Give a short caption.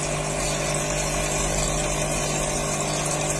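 Aquarium pump humming steadily, with a hiss of moving water.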